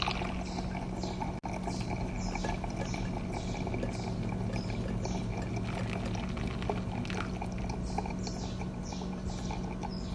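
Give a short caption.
Hot water poured in a thin stream from a kettle onto ground coffee in a paper filter of a pour-over dripper, trickling faintly with fine crackling as the grounds bloom and drip.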